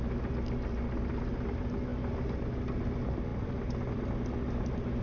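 Bobcat E42 mini excavator's diesel engine running steadily under load, with a few sharp cracks as the bucket works.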